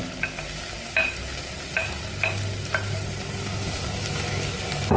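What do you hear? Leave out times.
Chopped onion and garlic scraped with a silicone spatula off a plate into a hot stainless steel saucepan, the pieces falling in with light clicks over a frying sizzle.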